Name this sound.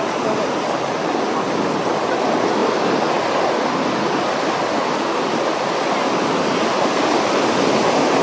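ocean waves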